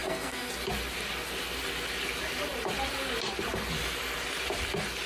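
Chicken pieces sizzling as they brown in a frying pan, stirred with a wooden spatula that knocks and scrapes against the pan at irregular moments, several in quick succession around the middle.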